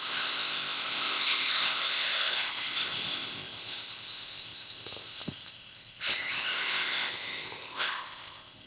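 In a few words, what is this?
RC truck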